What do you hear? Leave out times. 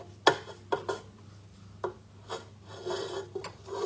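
Wooden spoon scraping and knocking against a stainless steel stand-mixer bowl as cookie dough is stirred by hand, with irregular sharp knocks and a rasping scrape.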